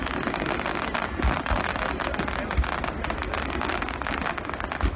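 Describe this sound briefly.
Large fireworks display: a dense, continuous crackle of many small bursts, with several heavier booms standing out through the run.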